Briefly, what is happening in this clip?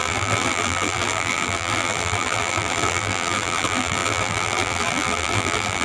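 Steady chorus of night insects in wet grass, an even hiss with several constant high-pitched tones.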